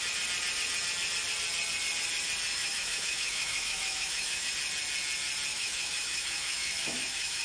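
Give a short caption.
Novatec D042SB three-pawl rear hub freewheeling: a fast, steady buzz of pawl clicks as the spinning rear wheel coasts, after about 400 km of use.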